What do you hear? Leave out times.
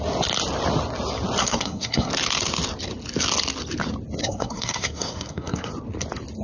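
French bulldog chewing a crunchy fish-skin chew.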